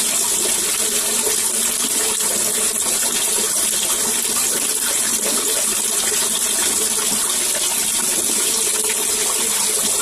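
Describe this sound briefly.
Oil vigil lamp's burning wick giving a steady hiss with fine, rapid crackling throughout.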